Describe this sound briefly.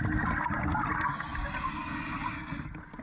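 Scuba diver breathing underwater through an open-circuit regulator.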